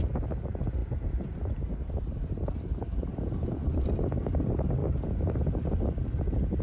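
Inside a car driving on an unpaved dirt road: a steady low rumble of tyres and road with frequent small knocks and rattles.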